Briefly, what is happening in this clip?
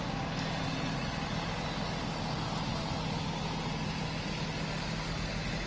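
Street traffic on wet pavement.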